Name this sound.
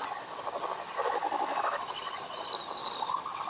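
bat detector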